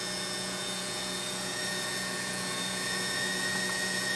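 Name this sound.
stand mixer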